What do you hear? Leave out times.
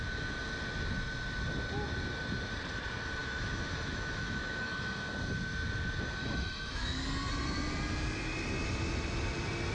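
Electric motor of a KTM Freeride E-XC enduro bike whining under way.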